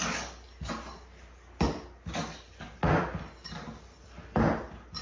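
Spoon scraping and knocking against a mixing bowl while stirring thick, stiff cookie dough, in irregular strokes, the loudest knocks about three and four and a half seconds in.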